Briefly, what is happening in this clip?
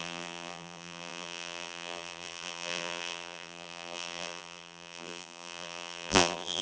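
Small waves lapping at the shore, with wind on the microphone.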